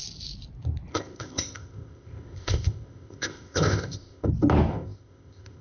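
Brown packing tape being worked by hand: a run of short clicks and knocks from the tape roll, with brief rasps as tape is pulled off and pressed onto paper strips. The loudest rasp comes about four to four and a half seconds in.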